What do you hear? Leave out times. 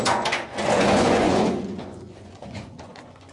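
A metal incubator cabinet being tipped onto its front and shifted.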